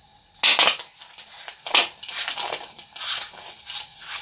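Handling noise from changing an angle grinder's attachment: a sharp click about half a second in and another near two seconds, then fainter rattles and rustles as the sanding backing pad is fitted to the spindle.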